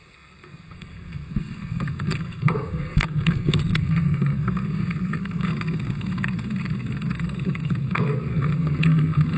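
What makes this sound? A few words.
bicycle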